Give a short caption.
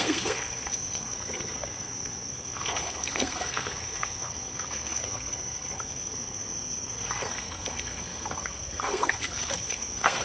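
Soft water splashing and swishing from arms moving slowly through a swimming pool, in a handful of short bursts.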